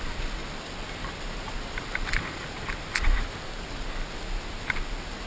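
A climber moving on sandstone: a few faint, sharp clicks and scuffs from climbing gear and hands on the rock, over a low, uneven rumble.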